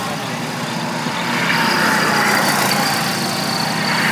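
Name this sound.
go-kart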